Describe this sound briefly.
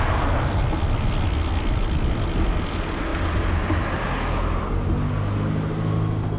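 Road traffic on a highway heard from a moving road bike: vehicles pass one after another, each swelling and fading, over a steady wind rumble on the microphone.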